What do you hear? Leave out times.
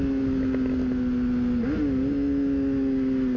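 Motorcycle engine running at a steady cruising speed, its note rising and falling gently as the revs change, over heavy wind rush.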